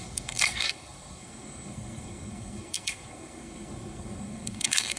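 All-plastic spring airsoft 1911 pistol being worked and cocked: a short cluster of clicks about half a second in, a quick pair of light clicks at about three seconds, and two loud sharp snaps a quarter second apart near the end.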